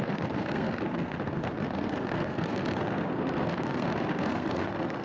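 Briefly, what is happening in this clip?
New Year fireworks display going off in a dense, unbroken barrage of many rapid bangs and crackles at a steady loud level.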